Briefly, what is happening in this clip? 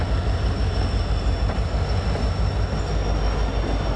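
Freight train rolling slowly past, with a deep rumble and a steady high-pitched wheel squeal.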